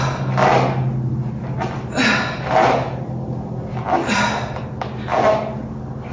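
A person breathing hard through a set of dumbbell Bulgarian split squats: short forceful breaths in and out in pairs, three pairs, about one pair per rep. A low steady hum runs underneath.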